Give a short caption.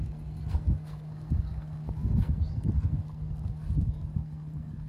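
Akita puppy eating snow: irregular crunching bites and licks at the snow.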